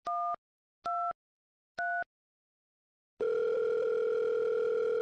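Telephone touch-tone dialing: three short keypad beeps, each a little higher than the last, then a long steady phone-line tone lasting about two seconds that cuts off suddenly.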